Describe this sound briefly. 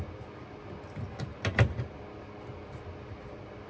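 Hand rivet puller setting blind rivets in plastic cabinet doors: sharp snaps and clicks as its handles are squeezed.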